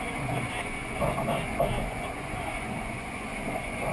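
Dufour 45e sailing yacht under way: water rushing along the hull with a steady wash of wind, and a brief knock just under two seconds in.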